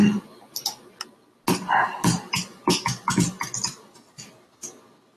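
A brief hum of voice at the start, then typing on a computer keyboard: a quick run of about a dozen key clicks as a word is typed into a search box, stopping near the end.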